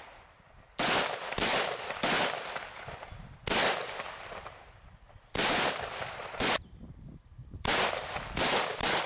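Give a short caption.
Semi-automatic rifle fire from a WASR-10/63 AK-pattern rifle in 7.62x39mm and an AR-15 in 5.56 NATO: about thirty single shots in quick, irregular succession, each with a rolling echo.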